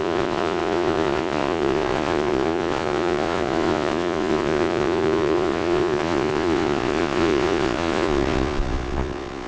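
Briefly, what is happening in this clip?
Steady whirring hum of a stationary JNR Class EF81 electric locomotive, its cooling blowers and auxiliary machinery running with a constant droning tone.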